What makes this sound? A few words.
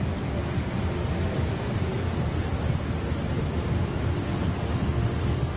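wind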